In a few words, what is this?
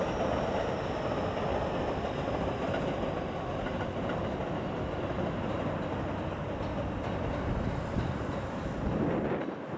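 electric train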